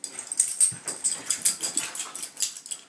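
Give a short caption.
Two corgis play-fighting on a bed: dog grunts and breathy noises mixed with the rustle of the duvet under them.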